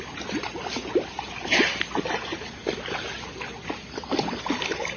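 Soft small splashes and plops of pond water as fish stir the surface, with a slightly louder splash about two seconds in.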